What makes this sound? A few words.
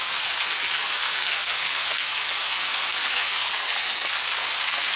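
rain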